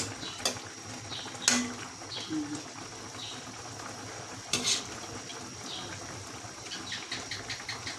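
Metal ladle clinking and scraping against a metal wok while stirring soup, with scattered sharp clinks, the loudest about halfway through, and a quick run of small taps near the end.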